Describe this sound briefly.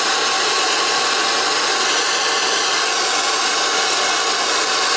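Gas torch flame burning with a steady hiss, reheating a solder-tinned steel screw blank to sweat-solder a ring onto it.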